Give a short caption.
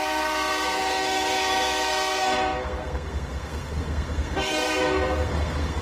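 BNSF diesel locomotive air horn blowing a chord of several notes in repeated blasts: one long.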